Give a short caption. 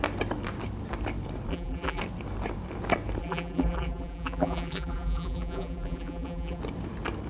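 Close-miked chewing of a soft-bun burger, with many short wet clicks and smacks of the mouth.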